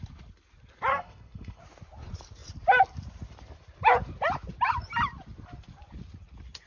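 Podenco hound barking out of sight in thick cover: six sharp, high yelping barks, the last four close together, over low rustling of dry brush.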